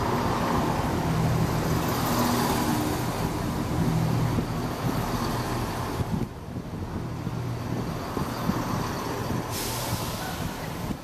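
Chiltern Railways diesel multiple unit passing close by, its underfloor diesel engines running with a low hum. About nine and a half seconds in comes a short hiss of air, and there is a sharp knock just before the end.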